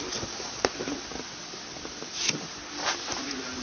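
Cardboard model-kit box being handled: a few light clicks and a short scrape, over a faint steady hum.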